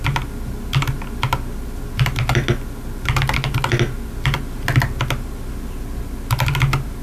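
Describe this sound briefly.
Typing on a Tofu60 mechanical keyboard with stock Drop Holy Panda tactile switches, a brass plate, plate and PCB foam, an acrylic case and MT3 keycaps: quick runs of keystrokes in bursts with short pauses between them.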